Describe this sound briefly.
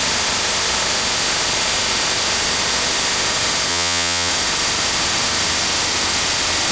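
A pure 11,196 Hz sine-wave test tone: one steady, very high-pitched whine that holds unchanged at a constant level, used for testing speakers or shaking water and dust out of them.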